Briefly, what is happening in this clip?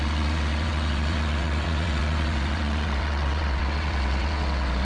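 1988 Mack CF fire truck's diesel engine running under way.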